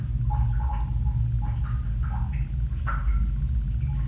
Old Concrete Rd, Penrith, UK - Drips in Chamber
dripping heard through cover of water installation. 2x hydrophones.